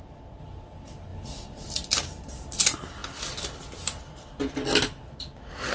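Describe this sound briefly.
Paper being handled: planner pages rustling as they are lifted and shifted, with a few quick snips of small scissors trimming a paper sticker.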